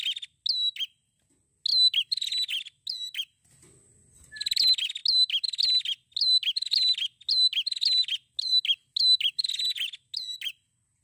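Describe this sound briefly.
Caged rufous-headed prenjak singing loudly and persistently.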